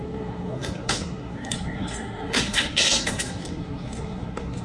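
Close-miked mouth sounds of eating stewed tuna eyes: a few sharp wet smacks and clicks, loudest in a cluster about two and a half to three and a half seconds in.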